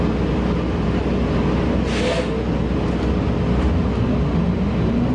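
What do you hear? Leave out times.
Cabin noise of a New Flyer Xcelsior XE40 battery-electric bus under way: steady road and tyre rumble with humming tones from the electric drive.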